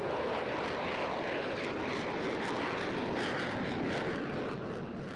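F-35 fighter jet taking off under the power of its single Pratt & Whitney F135 turbofan: a loud, steady rushing noise that eases slightly near the end as the jet lifts off and climbs away.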